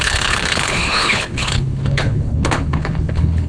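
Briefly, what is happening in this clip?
Milwaukee M18 cordless impact wrench hammering a nut on a long bolt, used as a makeshift puller to drive a worn wheel hub out of its steering knuckle.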